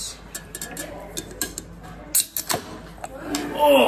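Aluminium Coca-Cola can being opened: a few sharp clicks of the pull tab, with the crack of the tab breaking the seal a little over two seconds in. A voice comes in near the end.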